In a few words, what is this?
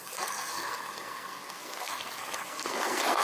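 water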